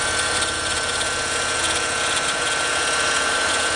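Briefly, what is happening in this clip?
Longarm quilting machine stitching steadily: its motor runs with a constant high whine over the mechanical chatter of the needle and hopping foot.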